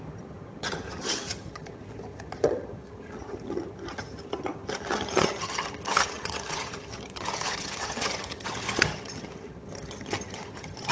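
Packaging being handled while a garbage disposal is unboxed: irregular rustling and crinkling of a plastic bag, foam packing and cardboard flaps, starting about half a second in, with a sharper knock near the end.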